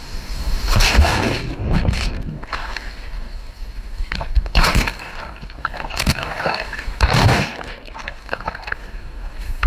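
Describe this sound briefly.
Sea water sloshing and splashing around a camera held at the surface of the surf, with about ten sudden loud splashes as waves wash over it, above a steady rush of water.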